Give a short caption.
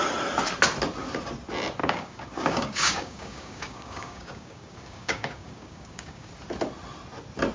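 Plastic clicks, knocks and short scraping rubs as hands work the stiff retaining clips of a BMW M2's chrome kidney grille, prising it out of the front bumper.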